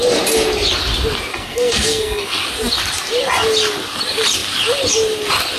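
A dove cooing: a low, pure call that hooks upward and then holds, repeated about once a second, with faint scattered chirps of small birds.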